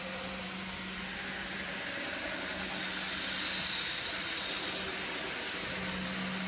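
Z-scale model freight train running on its track, a soft hissing rush of motor and wheels that swells a little as the train passes closest, about halfway through.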